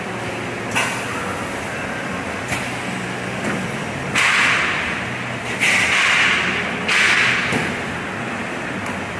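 High-frequency blister welding and cutting machine cycling over a steady hum: a couple of sharp clicks, then several short, loud hisses of air from its pneumatic cylinders about halfway through.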